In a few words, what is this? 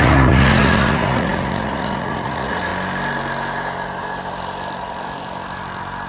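rooster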